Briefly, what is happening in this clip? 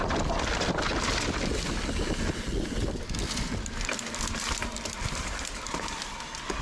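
Wind buffeting the microphone of a mountain bike descending a dirt singletrack, with tyres on loose dirt and frequent short clicks and knocks as the bike rattles over bumps.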